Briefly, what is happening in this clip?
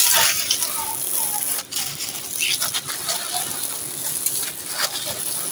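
Dry gritty sand-cement and small white stones crunching and trickling through bare hands in irregular crunches and pours.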